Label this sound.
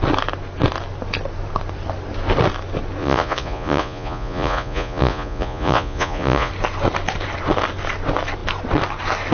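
ice crunching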